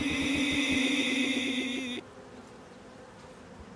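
A man's voice saying "bee", many copies piled on top of one another so thickly that they merge into one continuous buzzing drone. It cuts off suddenly about two seconds in and leaves a much quieter steady background.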